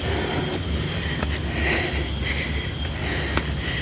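Forest insects buzzing in a steady, very high-pitched drone, over a low rumble of wind and handling on the microphone, with a few faint footfalls on the stone steps.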